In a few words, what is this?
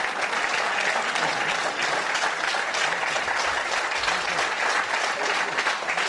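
applause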